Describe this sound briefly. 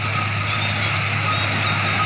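Komatsu motor grader's diesel engine running steadily under load while its blade spreads crushed stone, with the stone grinding under the blade and tyres.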